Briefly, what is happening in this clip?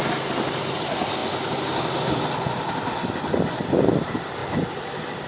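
A diesel-hauled passenger train sounding a long horn blast as it approaches.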